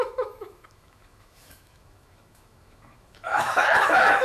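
Two men laughing loudly together from about three and a half seconds in, after a brief vocal sound at the start and a quiet stretch in between.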